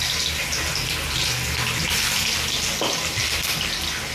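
Onions sizzling and crackling in hot oil in a kadhai, just dropped in, with a single click about three seconds in.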